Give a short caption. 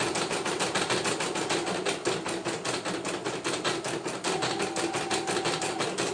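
CNY portable computerized embroidery machine stitching a design: a fast, even clatter of needle strokes under a steady motor hum.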